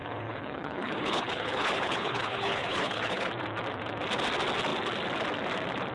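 Many motorcycle engines running and revving together as a motorcycle "orchestra", a dense wall of engine noise that gets louder about half a second in, with wind buffeting the microphone.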